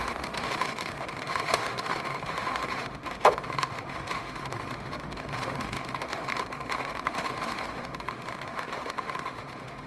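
Rain and hail pelting an Abarth's roof and windscreen, heard from inside the cabin as a dense patter of small ticks with one sharp, loud knock a little over three seconds in. The car's engine and tyres run steadily underneath.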